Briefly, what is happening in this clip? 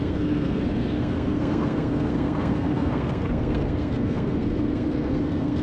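Takeuchi TB2150 excavator's diesel engine running steadily under working load, with a constant hum.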